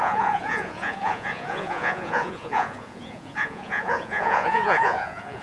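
Greyhounds in the starting boxes yelping and whining just before release, many short high calls overlapping one another.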